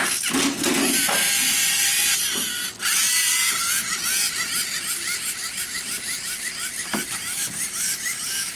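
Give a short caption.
LEGO Mindstorms NXT robot's small electric motors whirring with a high-pitched whine. Through the long middle stretch the whine breaks into a rapid, stuttering run of short pulses as the robot line-follows, steering left and right by its light sensor over black and white.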